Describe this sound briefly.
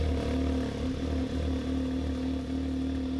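Can-Am Maverick X3 XRC RR's turbocharged three-cylinder engine idling through a freshly installed XDR aftermarket muffler.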